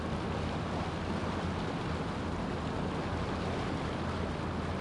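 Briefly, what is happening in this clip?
Triple Mercury 350 outboard engines on a Chris Craft running steadily with a low hum under a constant rush of water along the hull.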